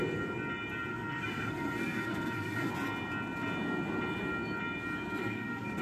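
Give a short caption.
Double-stack intermodal container freight cars rolling steadily past, wheels rumbling on the rails, with a steady high ringing tone running over the rumble.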